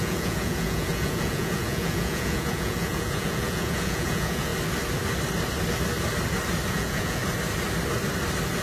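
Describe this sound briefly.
Narrow-gauge NGG11 Garratt steam locomotive running along the line, heard from its footplate: a steady, loud rush of exhaust, running gear and wheels on rail.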